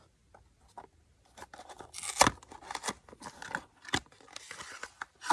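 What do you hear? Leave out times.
A small cardboard box of Scotch Magic Tape being opened by hand: irregular crackling, scraping and tearing of the carton.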